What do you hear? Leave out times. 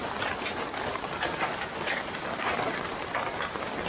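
Light rain falling: a steady hiss with many irregular drops tapping and dripping.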